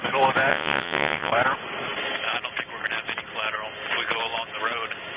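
A man's voice over a radio link, thin and narrow-band with the words unclear, over a steady hiss with scattered clicks.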